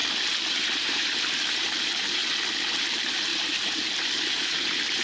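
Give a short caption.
Hot oil sizzling as a whole fish deep-fries in a wok.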